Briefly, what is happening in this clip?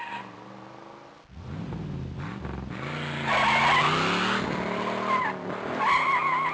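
A car's tyres squealing in a skid while its engine revs and pitches up and down.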